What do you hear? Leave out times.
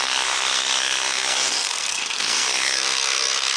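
Hand scraper scratching and rasping old, disintegrating carpet padding off a concrete subfloor in uneven strokes.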